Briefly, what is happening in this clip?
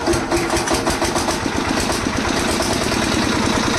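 Brand-new Hindustan 8 hp air-cooled diesel engine starting.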